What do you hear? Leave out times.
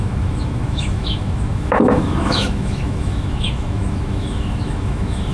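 Birds chirping in the background.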